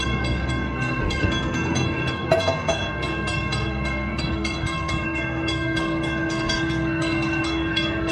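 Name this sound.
train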